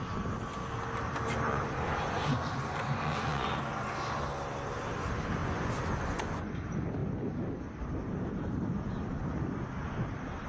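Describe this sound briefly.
Loud, steady outdoor rushing noise with a low engine-like hum underneath, which sounds like traffic. The mix changes abruptly a few times.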